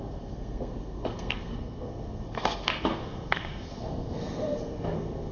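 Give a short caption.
Snooker break-off: the cue tip strikes the cue ball.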